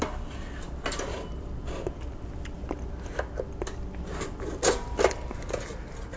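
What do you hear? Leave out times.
Light clicks and knocks of a plastic Taco Toaster holder and a corn tortilla being handled in a stainless steel toaster's slot.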